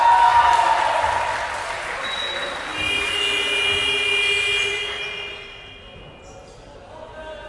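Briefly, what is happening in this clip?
Indoor basketball game sounds in an echoing sports hall: loud shouting voices around a shot at the basket, with the ball bouncing and short knocks on the wooden court.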